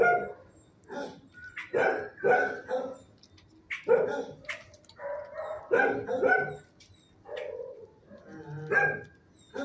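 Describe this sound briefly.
Dog barking in bursts of several barks.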